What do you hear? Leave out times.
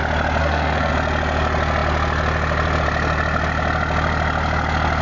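First-generation Dodge Ram's 12-valve Cummins inline-six turbodiesel idling steadily just after starting.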